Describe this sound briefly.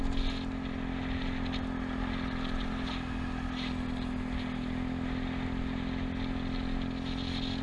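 Yamaha Cygnus scooter's single-cylinder engine running steadily at cruising speed, an even drone that holds one pitch throughout.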